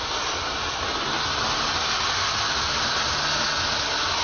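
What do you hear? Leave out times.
HO-scale model locomotive running laps on its track, its small electric motor and wheels making a steady whir.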